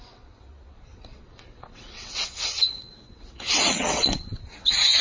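Emergency whistle on a Gerber Bear Grylls Ultimate survival knife blown three times: a short, weaker blast, then two louder ones of about a second or less. The blasts are breathy, with a thin high tone through them. It is being blown as a signal to find a companion who has got separated.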